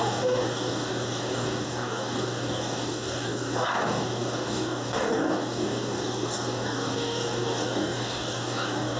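Miniature pinscher puppies tussling over stuffed toys: two short scuffling noises about three and a half and five seconds in, over a steady hum.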